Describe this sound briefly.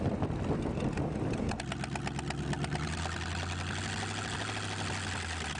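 Carbureted car engine running on the road with heavy wind and road rush through the open, mesh-screened front.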